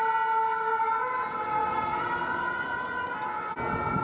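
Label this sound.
siren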